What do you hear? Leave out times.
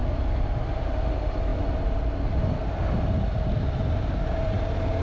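Honda NC750X's parallel-twin engine running at a steady ride, under a loud low rumble.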